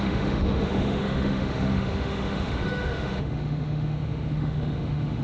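Engine of a flightline tow tractor pulling a munitions trailer, running steadily with a low hum. A little past halfway the sound changes abruptly to a steadier, lower hum with less hiss.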